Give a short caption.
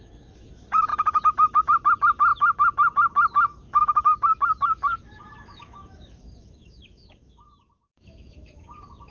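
Zebra dove (perkutut) calling in three bouts of rapid staccato cooing.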